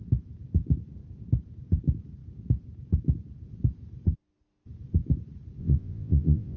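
Fingertips tapping the back of a hand over a microphone held in the palm, mimicking a heartbeat with a third heart sound: low thuds in groups of three (S1, S2 and the extra S3) repeating about once a second. The tapping breaks off for about half a second halfway through.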